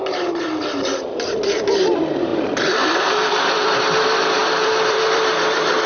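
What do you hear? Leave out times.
Maverick Strada RC car, converted to rear-wheel drive, doing a burnout: an electric motor whines and the rear tyres spin and scrub on the pavement.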